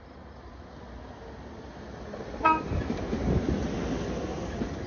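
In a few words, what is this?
train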